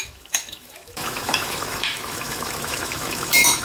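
Spoon clicking and scraping against a glass bowl as spiced yogurt is tipped into the pan, then about a second in a steady sizzle of frying food starts while a wooden spatula stirs in a non-stick wok, with a louder scrape near the end.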